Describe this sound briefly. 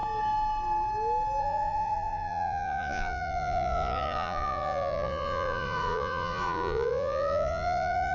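Fire tanker's wail siren heard from inside the cab.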